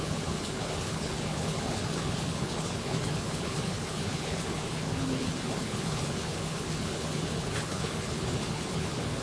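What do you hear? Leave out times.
Bone-in ribeye steak searing in hot olive oil in a cast iron pan: a steady, even sizzle, with a few faint taps.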